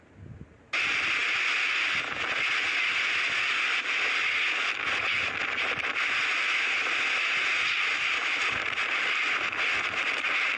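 Cyclone wind and driving rain: a loud, steady rushing hiss that starts suddenly about a second in.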